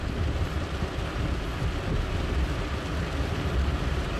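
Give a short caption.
Heavy rain falling on a car's roof and windscreen, heard from inside the cabin as a steady hiss.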